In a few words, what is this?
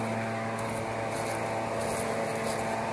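motor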